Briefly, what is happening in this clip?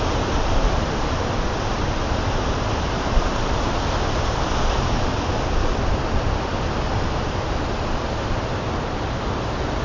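Lake Michigan surf breaking along the shore: a steady rushing noise.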